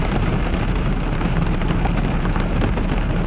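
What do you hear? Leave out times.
Steady rain falling on a car's windows and roof, over a constant low rumble from the car driving.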